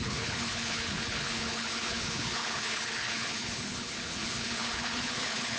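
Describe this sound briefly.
Quadcopter's motors and propellers whirring steadily in flight: a buzzing drone with a whine above it that wavers as the motors adjust their speed.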